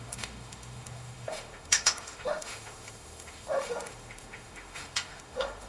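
Steel shashlik skewers clinking against each other and knocking on the plate and the rim of a charcoal mangal as they are laid over the coals. A couple of sharp metallic clinks come about two seconds in, among several duller knocks.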